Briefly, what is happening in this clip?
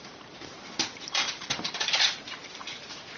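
A cat lapping water from a glass goldfish bowl: a run of small wet clicks and splashes.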